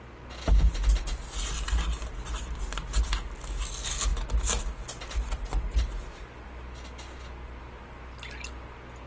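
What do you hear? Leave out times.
Cardboard milk carton being handled at the table.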